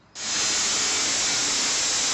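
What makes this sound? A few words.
angle grinder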